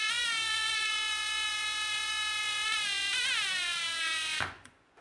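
Homemade rain-sensor alarm sounding a steady buzzing tone through a small loudspeaker, wobbling briefly in pitch a little past three seconds in. It cuts off abruptly about four and a half seconds in, as the water runs off the sloped sensor and it stops detecting.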